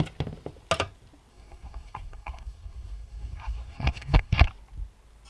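Light clicks and taps of handling on a small sluice box: fingers picking through wet gravel and small stones on its rubber riffle matting. The taps are scattered, with a cluster of louder knocks about four seconds in and a short rubbing hiss near the end.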